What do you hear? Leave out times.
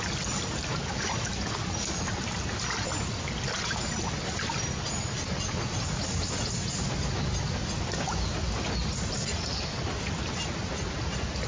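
Intermittent splashing and sloshing of water as hands and a cleaver work snakes in a shallow muddy stream, cleaning them.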